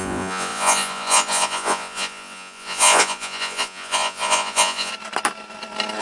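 Small plastic electrical parts (a two-pin plug, a power strip, a cord) being handled on a cardboard-covered bench: irregular sharp clicks and taps, the loudest about a second in and about three seconds in, over a faint steady hum.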